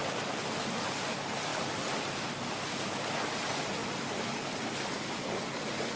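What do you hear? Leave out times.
Water rushing and splashing steadily along a moving sailboat's hull.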